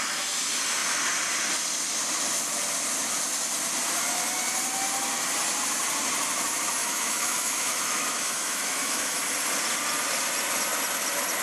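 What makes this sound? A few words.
helicopter engine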